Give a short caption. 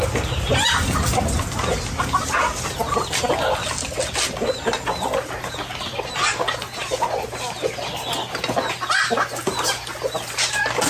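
Domestic hens clucking.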